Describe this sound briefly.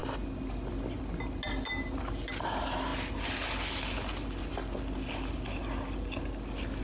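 Close-up eating sounds of ramen noodles: several wet slurps of noodles being sucked in, with chewing between them and sharp clicks of a metal fork against the bowl.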